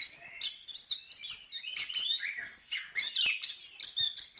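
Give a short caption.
Chestnut-capped thrush (anis kembang) singing energetically without a break: a loud, dense run of quick, varied chirps, whistled phrases and rapid trills.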